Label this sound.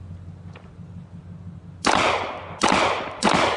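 pistol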